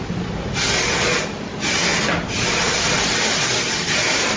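Aerosol hairspray being sprayed in about four short hissing bursts, the third one longer than the rest.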